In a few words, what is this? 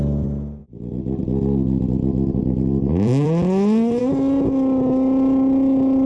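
rally car engine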